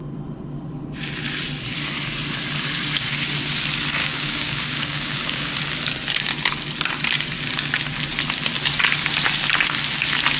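Grouper fillets, crusted in blackening seasoning, sizzling in hot oil in a nonstick frying pan. The sizzle starts suddenly about half a second in as fish goes into the oil, and turns louder and more crackly, with many sharp pops, from about five and a half seconds in as a second fillet is added.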